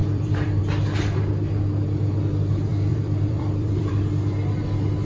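Steady low hum of kitchen machinery, with a few faint knocks of kitchen clatter in the first second or so.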